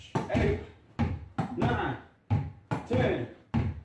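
Vo Ball boxing reflex ball bouncing and being struck with alternating hooks: sharp smacks in close pairs, about one pair every 1.3 seconds.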